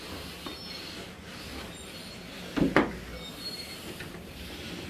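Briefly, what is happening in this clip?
Marker pen working on a whiteboard: faint rubbing strokes over a steady low room hum.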